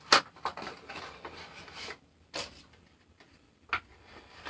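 A fishing lure in its clear plastic package being handled: a few sharp clicks and soft crinkling rustle.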